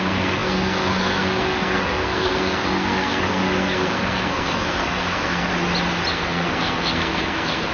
stuttgart, entrance kunstverein
in front of the entrance of the stuttgart kunstverein